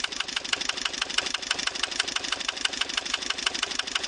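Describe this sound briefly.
A 1956 Lister LD1 single-cylinder diesel stationary engine running steadily at slow speed, with an even, rapid beat of its firing strokes. It has been slowed down from its rated 1500 rpm.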